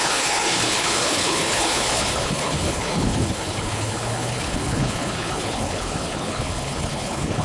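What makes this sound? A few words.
car engine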